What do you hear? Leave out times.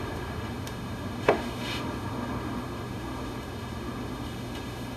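A spoon knocking against a stainless steel pot as a vegetable mixture is scooped out: three short sharp knocks.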